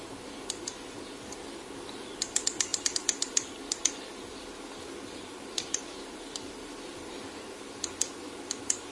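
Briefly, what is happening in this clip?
Small push-buttons on a ring light's inline controller clicking as its lighting modes are switched. The clicks come singly.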